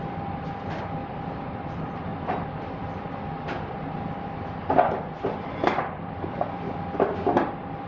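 Scattered light knocks and clinks of tableware, bunched together in the second half, over the restaurant counter's steady background hum with a faint held tone.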